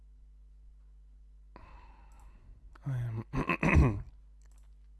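A man draws a breath, then gives a loud voiced sigh, broken by a short pause, about three to four seconds in. A low steady electrical hum runs underneath.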